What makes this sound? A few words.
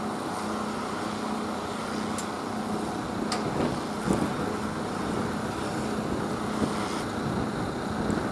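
jet engine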